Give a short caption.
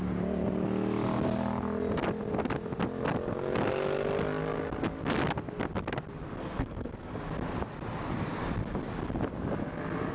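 Engine of a moving vehicle heard from inside.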